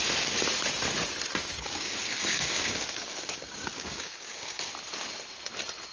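Dry bamboo leaves and twigs crackling and snapping underfoot, with a rustling swish of clothes and stems brushing through the thicket in several swells.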